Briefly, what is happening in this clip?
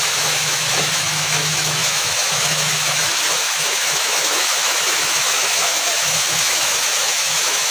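Rain falling steadily, a continuous even rushing hiss.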